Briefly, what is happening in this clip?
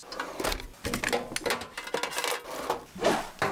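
Workshop tools and hardware being handled: a run of short clatters, clicks, knocks and metal scrapes.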